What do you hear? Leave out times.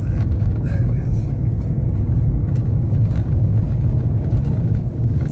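Car driving, heard from inside the cabin.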